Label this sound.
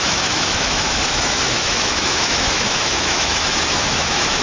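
waterfall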